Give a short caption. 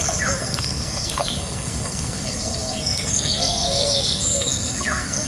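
Birds calling over and over, short arched notes mixed with high buzzy trills.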